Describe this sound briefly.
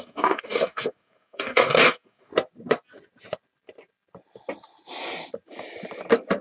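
Hands opening a trading-card box: irregular scrapes, clicks and knocks as the lid is worked off and the inner box is handled.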